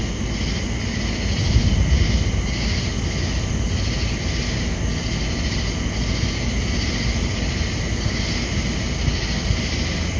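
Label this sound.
insects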